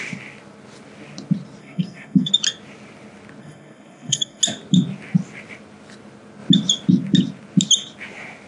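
Marker pen writing on a whiteboard: irregular clusters of short taps and brief squeaks as symbols are stroked out, with pauses between groups.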